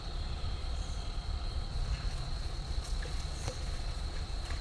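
A steady low rumble with a thin, high insect-like tone held throughout. From about halfway, a few faint crackles sound, like dry leaves being stepped on.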